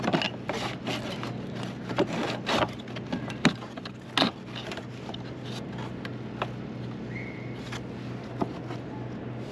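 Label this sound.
air conditioner parts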